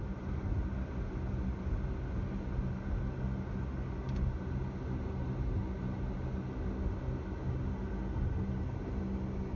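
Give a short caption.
Cockpit sound of a Bombardier Dash-8 Q400: its Pratt & Whitney PW150A turboprop engines and propellers running steadily at low power on the ground. It is an even drone with several fixed low hum tones over a rumble.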